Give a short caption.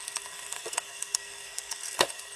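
Handheld rotary tool with a small cutoff wheel cutting into a plastic radio housing.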